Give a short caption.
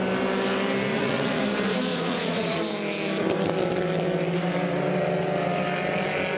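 Four-cylinder mini stock race car engine running hard at speed.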